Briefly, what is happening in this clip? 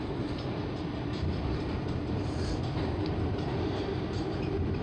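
Subway train running, heard from inside the car: a steady low rumble with faint wheel clatter over the rails.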